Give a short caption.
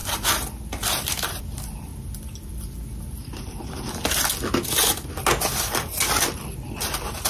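A person biting and chewing hard freezer frost, with crisp crunches at an irregular pace, densest and loudest in the latter part.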